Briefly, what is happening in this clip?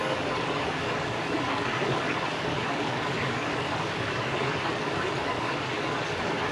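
Hot-spring water running steadily into an open-air stone bath: an even, unbroken rush of water.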